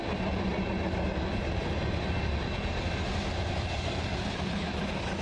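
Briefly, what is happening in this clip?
Covered hopper cars of a long freight train rolling past close by: the steady, unbroken noise of steel wheels on the rails.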